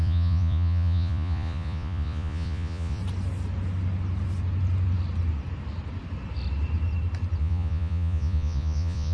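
Outdoor ambience dominated by a steady low rumble that dips briefly about five and a half seconds in, with faint high chirps scattered over it.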